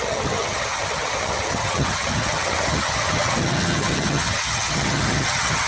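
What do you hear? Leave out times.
Heavy rain falling on a corrugated metal roof: a loud, dense, steady hiss, with irregular gusts of wind rumbling on the microphone.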